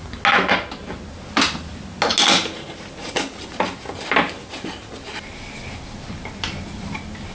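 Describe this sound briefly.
Irregular metallic clinks and knocks as a Race Face crank arm is fitted onto an ISIS bottom bracket spindle and its crank bolt is turned with a hand tool.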